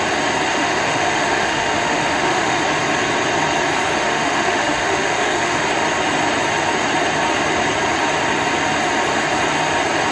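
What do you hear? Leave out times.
Gas torch burning steadily, its flame giving a continuous, even hiss at constant strength.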